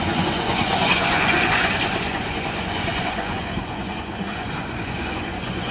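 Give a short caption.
Steam locomotive 34052, a Bulleid light Pacific, running past with its train.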